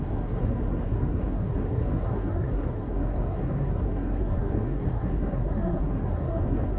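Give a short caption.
Car interior noise while driving: a steady low rumble of engine and road noise, heard from down in the footwell.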